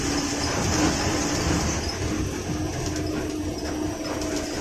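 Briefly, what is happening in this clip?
Cabin noise of a moving state-run bus: the diesel engine running under a rattle of the body and fittings, with road noise.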